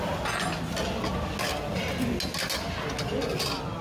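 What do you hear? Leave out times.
Eating utensils clinking against bowls and dishes at a table: a string of separate sharp clinks as food is stirred and served.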